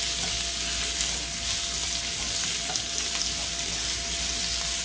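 Freshly added sliced onions sizzling in hot oil with cumin seeds in a nonstick frying pan while being stirred with a spatula: a steady hiss with small scattered crackles.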